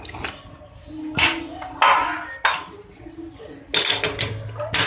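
A handful of sharp metal-on-metal clinks, each with a brief ring, as a lathe's three-jaw chuck is loosened with its chuck key to release a freshly turned stainless bolt. The loudest clink comes near the end.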